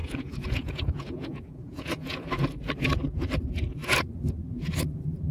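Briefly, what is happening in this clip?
Lego Technic plastic pieces being handled and pressed together: irregular sharp clicks and small rattles of bricks and parts.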